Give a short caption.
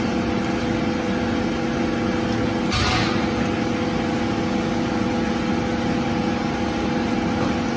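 Kunzmann BA 600 CNC machining centre running with a steady hum made of several held tones.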